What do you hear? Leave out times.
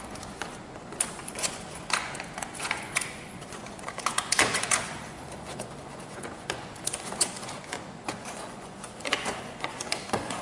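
Hands handling a plastic toy quadcopter drone in its white plastic packaging tray: irregular clicks, taps and rustling as the drone is worked loose.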